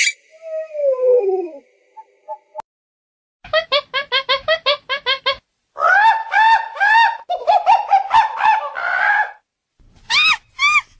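An owl's falling call about a second in, then monkeys calling: a rapid run of chattering calls at about five a second, followed by longer rising-and-falling cries and a few short high calls near the end.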